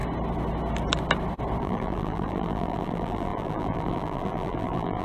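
Steady engine and road noise inside a semi truck's cab while it drives on a freeway, with a few brief high chirps about a second in.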